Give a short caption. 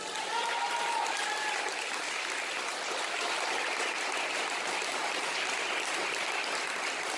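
Audience applauding steadily, dense clapping with a few voices among it.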